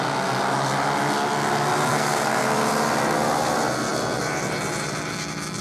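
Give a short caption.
A pack of racing motorcycles running hard on beach sand, many engines droning together at high revs.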